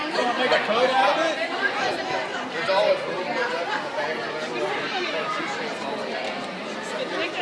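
Overlapping chatter of many people talking at once in a large hall. The sound drops out for a moment at the very start.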